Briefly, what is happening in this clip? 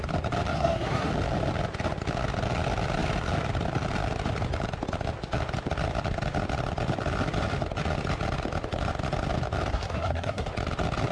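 Kerala temple-festival fireworks (vedikkettu) going off in a dense, unbroken barrage, the firecracker blasts running together into a continuous roar.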